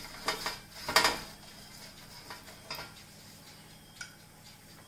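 Pastry brush swishing butter across a metal baking tray: a few quick strokes in the first second or so, then only faint light ticks.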